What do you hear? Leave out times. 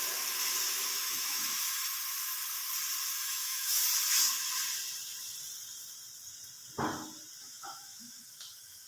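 Sliced onions and spices sizzling in hot oil in an aluminium pot, with a few spoon scrapes.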